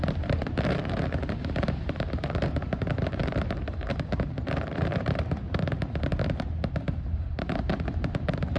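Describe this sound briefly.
Aerial fireworks in a dense barrage, with many shells bursting almost on top of one another in a steady run of booms and crackling.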